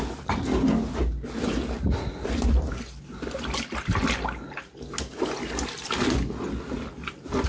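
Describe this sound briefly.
Wet work clothes being pulled and shifted by hand in a top-loading washer tub full of sudsy wash water: irregular sloshing and splashing with dripping, as the load is rearranged after going off balance.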